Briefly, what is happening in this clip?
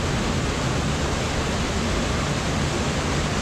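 Waterfall pouring into a churning pool: a loud, steady rush of water.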